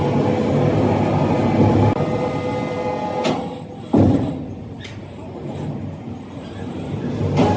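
Sawmill machinery running with a steady whine. It drops off about three and a half seconds in, a sharp knock comes just after, and it builds up again near the end.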